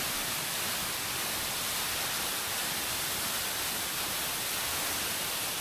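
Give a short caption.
Tall waterfall pouring onto rocks at its base: a steady, even rush of falling water.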